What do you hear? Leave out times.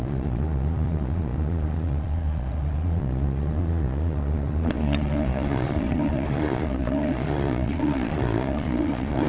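Volvo 140 excavator's diesel engine running steadily at a constant low rumble.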